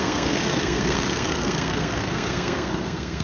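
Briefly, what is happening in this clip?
Racing kart engines on a circuit: several karts running at high revs.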